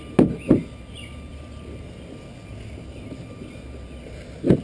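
Three sharp knocks against the hard plastic of a toddler's ride-on toy car: two in quick succession about half a second in, one more near the end. Birds chirp faintly in the background.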